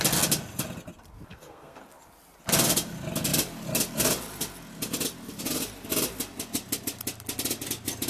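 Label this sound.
scooter engine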